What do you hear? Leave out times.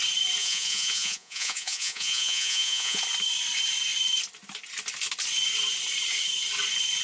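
Electric power tool running with a steady high-pitched whine.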